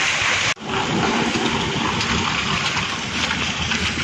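Steady rain falling on a wet road and grass, an even hiss, broken by a brief dropout just under a second in.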